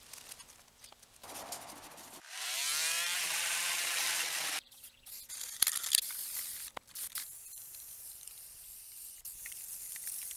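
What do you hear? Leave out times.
Scratchy scraping and rubbing on the truck's bed side.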